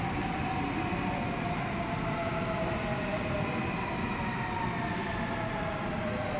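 Seoul Subway Line 8 train pulling into the station behind the platform screen doors: a steady rumble of wheels on rail under a whine from the electric traction motors, which slowly falls in pitch as the train brakes.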